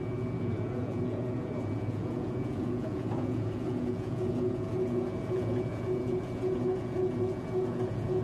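Screw oil press running under load while oil cake is pressed: a steady machine hum from its motor and drive, with a regular pulsing of about two to three beats a second from about halfway in.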